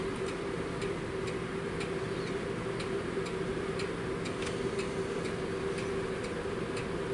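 Pendulum clock's escapement ticking, an alternating tick and tock about twice a second, with a faint steady hum underneath.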